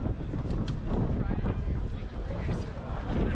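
Wind buffeting the microphone, a steady loud low rumble, over faint voices in a crowd.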